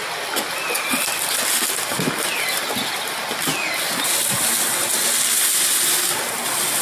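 Dry water reed rustling and crackling as it is handled and pressed along a roof ridge, with a few light snaps and knocks in the first few seconds. A louder spell of hissing rustle comes about five seconds in and again near the end.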